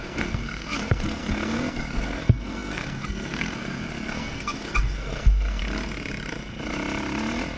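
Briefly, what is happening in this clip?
Dirt bike engine heard from the rider's seat, revving up and down continually as it is ridden hard over a rough trail. Frequent sharp knocks and rattles from the bike bouncing over bumps, with bouts of deep wind rumble on the microphone.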